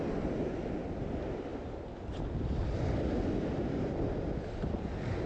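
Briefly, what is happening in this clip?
Sea surf washing onto the shore, with wind rumbling on the microphone.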